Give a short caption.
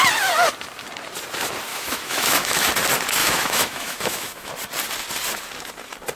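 Nylon tent flysheet rustling and crinkling as it is handled and fastened by hand, with small clicks.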